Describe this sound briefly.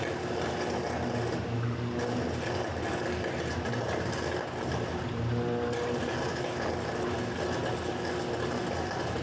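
Portable DC metal disintegrator running, its electrode arcing into an aluminum rivet under coolant: a steady machine hum with a few held tones over a noisy crackle.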